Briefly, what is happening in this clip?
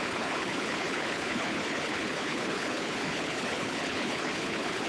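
Mudflow of rock debris and water surging down a valley, making a steady, loud rushing noise with no separate impacts standing out.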